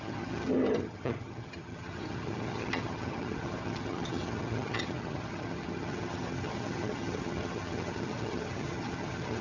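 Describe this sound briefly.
Sweet corn kernels, onion and green chilli sizzling in butter in a steel pan while a steel spoon stirs and scrapes them, over a steady low hum.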